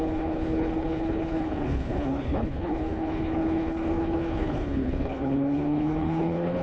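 BMW S1000RR's inline-four engine running through its new Racefit exhaust while the bike is ridden at road speed. The engine note dips about one and a half seconds in, returns, dips again about four and a half seconds in, then climbs steadily as the bike pulls on.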